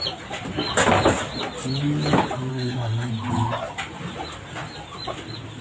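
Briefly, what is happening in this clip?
Chickens clucking in short pitched calls.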